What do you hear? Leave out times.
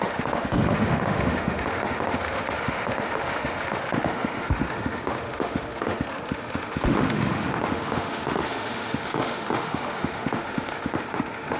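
Aerial fireworks going off close overhead: a dense, continuous crackling of many small pops.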